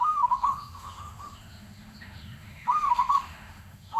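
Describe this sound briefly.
Zebra dove (perkutut) cooing.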